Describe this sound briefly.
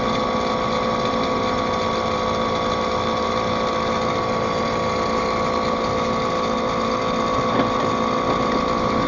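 Steady drone and hum inside a moving vehicle, picked up by a windshield dashcam.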